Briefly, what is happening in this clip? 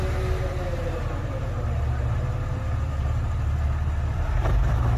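Jeep engines running at low revs off-road, a steady rumble whose note drifts gently up and down.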